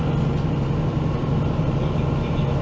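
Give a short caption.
MAN NG 313 articulated bus's diesel engine running steadily, heard from inside the bus while under way.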